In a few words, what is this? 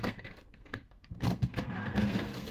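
slime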